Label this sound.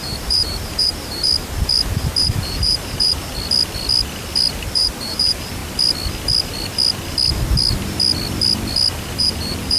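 cricket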